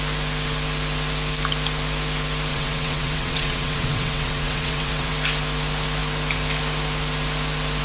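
Steady electrical mains hum with hiss, with a few faint ticks scattered through.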